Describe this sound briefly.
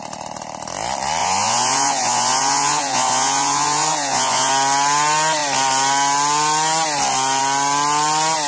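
Two-stroke chainsaw ripping a log lengthwise into planks.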